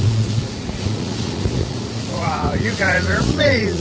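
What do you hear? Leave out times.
Yamaha outboard motor on a Boston Whaler running steadily at speed, a loud low drone over the rush of water and wind.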